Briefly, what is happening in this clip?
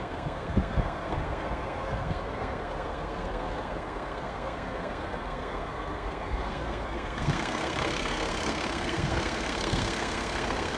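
EWS Class 66 diesel-electric freight locomotive, with its two-stroke V12 diesel, approaching and passing with a train of open wagons. The sound grows steadily louder.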